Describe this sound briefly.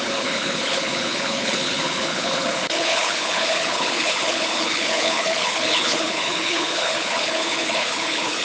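Thickness planer running with a steady whine while wooden boards are fed through and planed.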